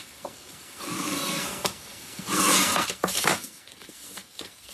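Sheet of designer series paper rubbing and rustling as it is pressed along its score lines and then lifted off the mat. There are two longer scraping swishes and a few light taps.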